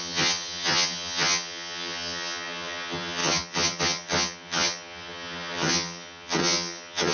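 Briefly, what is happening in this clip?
Pneumatic nail gun firing into plywood: about twenty sharp shots in irregular clusters.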